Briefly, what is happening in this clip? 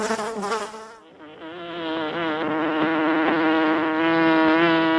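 Honey bees buzzing, in several recordings cut together. First comes a dense, even hum of many bees.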